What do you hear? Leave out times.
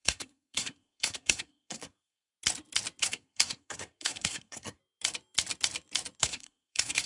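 Olympia SM9 manual typewriter being typed on, freshly cleaned and restored to working order.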